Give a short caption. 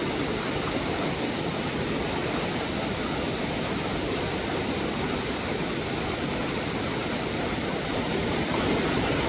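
Steady rush of a rocky mountain stream.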